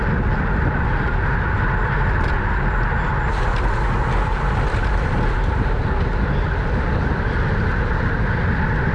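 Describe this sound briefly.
Steady wind rushing over the microphone of a camera mounted on a racing bicycle moving at about 23 to 29 mph, mixed with tyre noise on the road.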